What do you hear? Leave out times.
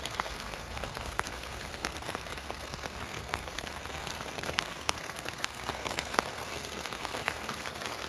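Steady rain falling on a tent's fabric, heard from inside the tent: an even hiss dotted with many individual drop taps.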